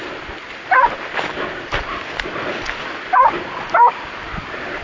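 Leashed hunting dog yelping three times in short wavering yips, one about a second in and two close together a little over three and four seconds in, giving tongue on a wild boar's scent trail.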